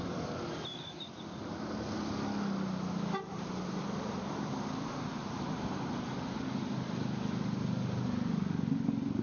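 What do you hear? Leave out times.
Busy traffic on a wet road: motorcycles, cars and intercity buses passing, with tyre hiss and a vehicle horn tooting.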